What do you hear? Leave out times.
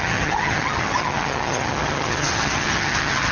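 Seven-week-old puppies whimpering and yipping.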